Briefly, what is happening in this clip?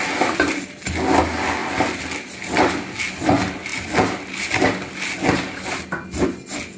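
A metal spoon stirring a puffed-rice bhel puri mix in a large plastic tub.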